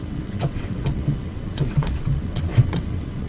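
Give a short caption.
Sparse, irregular light clicks from computer controls being worked, about a dozen, over a low steady hum.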